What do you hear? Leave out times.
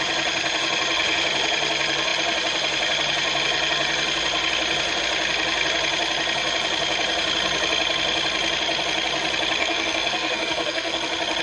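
Milling machine running steadily as a 38 mm indexable face mill at 800 rpm takes a light finishing pass across a metal plate held in a vise. Several constant tones sit over an even machine noise.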